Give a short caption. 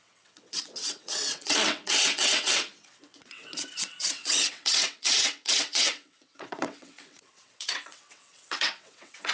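Cordless drill/driver driving screws into a wooden stool frame.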